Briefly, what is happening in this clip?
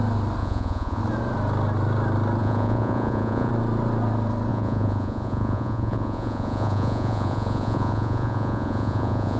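Arctic Cat 700 ATV's single-cylinder four-stroke engine idling with an even low pulsing.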